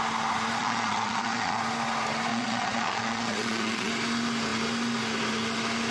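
Countertop blender running steadily at speed, mixing water, flour and seasonings into a thin liquid. It makes a constant motor hum with a whirring wash of liquid over it.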